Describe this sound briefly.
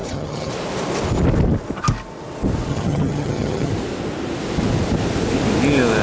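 Storm wind gusting hard and buffeting the microphone: a loud, uneven rumbling rush that swells and eases, with a few sharp clicks.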